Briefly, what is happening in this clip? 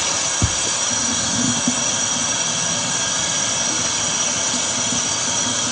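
Soft sponges soaked in mouthwash lather squelching as they are squeezed in a stainless steel sink.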